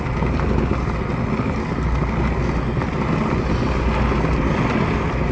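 Handheld garment steamer running as it steams a hanging shirt: a steady hiss, with a low hum that comes and goes every second or two.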